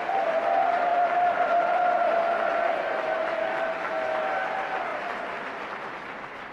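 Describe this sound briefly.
Applause from a large audience filling an auditorium, starting just after the speaker is called to the stage.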